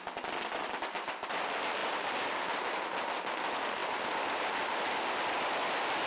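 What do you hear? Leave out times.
A long string of firecrackers going off in a rapid crackle of bangs.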